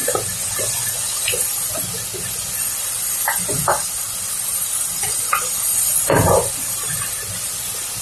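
Potato slices deep-frying in hot oil, a steady faint sizzle, with scattered light clicks and taps of a metal slotted spoon stirring them in the pan; the sharpest tap comes about two-thirds of the way through.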